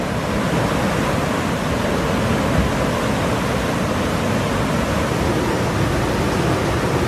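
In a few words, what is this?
noise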